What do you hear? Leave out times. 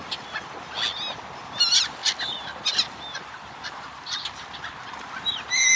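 Gulls calling again and again, short squawks and wavering cries, over the steady rushing background of a ferry under way.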